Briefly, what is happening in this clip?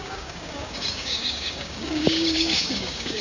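A dove cooing in repeated low, rising-and-falling phrases over the soft hiss of light rain.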